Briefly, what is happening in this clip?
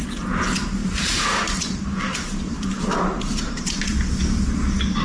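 Small handling noises of gloved hands and an oil bottle working over the crankshaft main bearing shells in a bare engine block as they are oiled.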